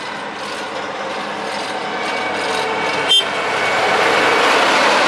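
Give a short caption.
Heavy farm machinery driving past one after another.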